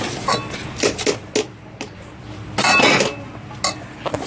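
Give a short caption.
A metal spoon clinking and scraping against a steel pot as cooked rice is stirred and scooped: a run of sharp clinks.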